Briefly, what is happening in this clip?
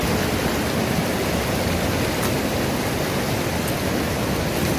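Shallow mountain river rushing over rocks and riffles, a steady rush of water.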